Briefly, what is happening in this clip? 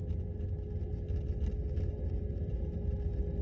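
Jet airliner rolling out after landing, heard from inside the cabin.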